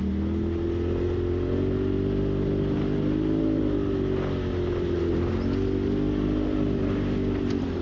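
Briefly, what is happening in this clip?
Polaris RZR Turbo side-by-side's engine running while driving a dirt trail, heard from the driver's seat.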